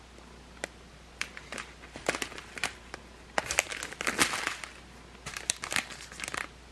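Clear plastic bags of diamond-painting rhinestones crinkling as they are handled, starting with a few faint clicks and building into bursts of crinkling about a second in, loudest around the middle.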